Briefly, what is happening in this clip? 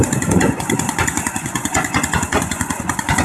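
Two-wheel walk-behind tractor's single-cylinder diesel engine running under load as it plows through flooded paddy mud: a rapid, steady chugging that swells louder several times and eases back.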